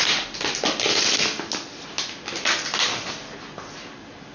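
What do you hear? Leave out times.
Thin clear plastic protective sleeve from a new tablet being handled and crumpled.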